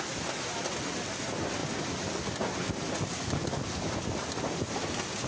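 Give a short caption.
Typhoon wind and driving rain blowing hard, buffeting the phone's microphone.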